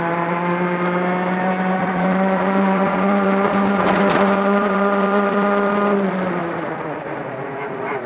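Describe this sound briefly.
Two-stroke Club100 racing kart engine running hard at speed, heard onboard.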